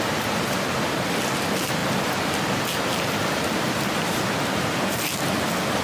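Steady rush of stream water, with a few brief crinkles of a thin plastic wrapper being torn open around disposable wooden chopsticks.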